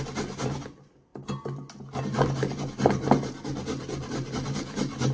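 Fresh carrot being grated by hand on a flat metal grater over a steel bowl: quick repeated rasping strokes, with a brief pause about a second in.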